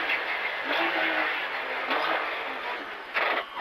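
Porsche 911 (997) GT3 rally car's flat-six engine running at speed, heard from inside the stripped cabin under a steady wash of road and wind noise, with a few brief knocks.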